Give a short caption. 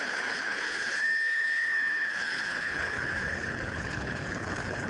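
Jump-plane engine drone with wind rushing past the open door.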